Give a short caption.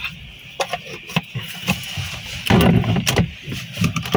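Wind gusting on the microphone during a snowstorm: an uneven low rumble with a faint hiss, broken by scattered knocks.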